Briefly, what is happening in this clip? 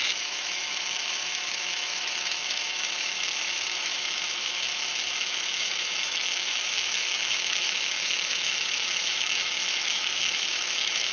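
A kinetic sculpture's small electric gearmotor turning a large plastic spur gear and a cam-and-lever linkage: a steady, high-pitched mechanical whir of meshing gears.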